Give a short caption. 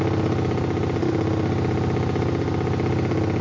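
A Yamaha Fino scooter's 200 cc competition engine with a CLD FFA race exhaust, idling with a steady low beat.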